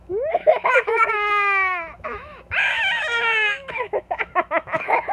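A young child's voice: two long, high-pitched squeals, each sliding down in pitch, then a run of quick, choppy laughter near the end.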